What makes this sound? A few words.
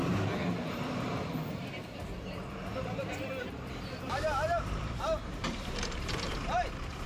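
bus engine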